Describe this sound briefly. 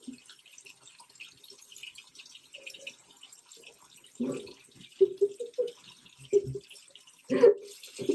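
Bathroom faucet running steadily, its stream splashing into the sink basin.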